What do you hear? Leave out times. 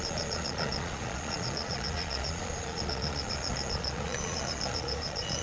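Night insects chirping.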